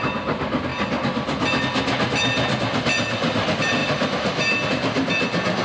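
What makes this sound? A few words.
steam locomotive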